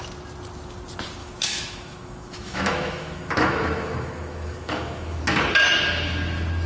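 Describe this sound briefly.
Irregular metal knocks, clunks and clatters from handling a Graco T1 drum transfer pump as it is unstrapped and lifted out of a steel drum, with a strap being pulled free.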